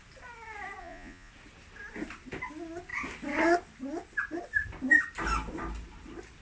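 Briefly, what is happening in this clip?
A litter of puppies about 26 days old whimpering and yipping in short, high calls, some sliding down in pitch.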